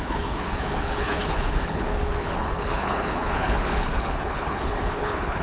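Finnair Airbus A350's Rolls-Royce Trent XWB engines at takeoff thrust as it climbs out: a loud, steady jet roar with a couple of faint steady tones running through it, the type's distinctive engine sound.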